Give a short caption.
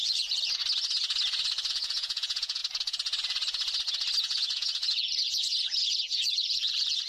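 Many Eurasian tree sparrows chirping at once in a dense, overlapping chatter.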